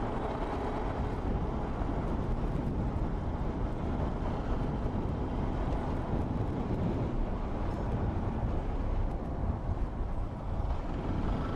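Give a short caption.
Yamaha motorcycle ridden at road speed: a steady, loud rush of wind on the microphone, with the engine running underneath.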